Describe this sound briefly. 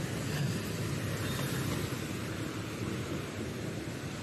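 Street traffic passing close by.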